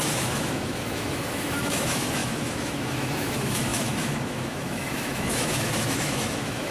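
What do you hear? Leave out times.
Double-stack intermodal well cars of a freight train rolling past: a steady rumble of steel wheels on rail.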